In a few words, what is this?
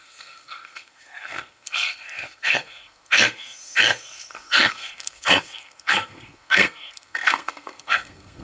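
dog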